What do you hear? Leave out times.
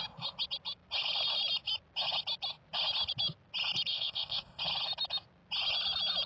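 16-day-old Japanese tit nestlings calling inside the nest box.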